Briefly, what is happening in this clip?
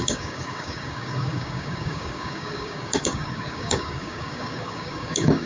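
Computer mouse button clicks while selecting and moving curve points.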